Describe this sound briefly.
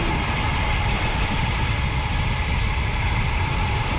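Wind rushing steadily over the camera microphone of a road bike descending at speed, with a faint steady whine running through it.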